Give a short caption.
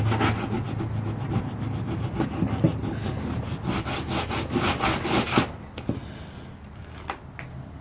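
Rough stone rubbed in quick, short scraping strokes along the flesh side of a bush-tanned wallaby skin's tail, scraping off dried sinew and softening the hide.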